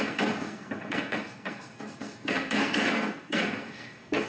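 Marker writing on a whiteboard: a quick, irregular run of about a dozen scratching strokes and taps as letters are drawn.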